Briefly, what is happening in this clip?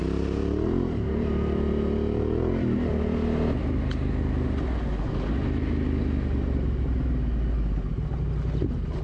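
Yamaha Ténéré 700's parallel-twin engine running under way.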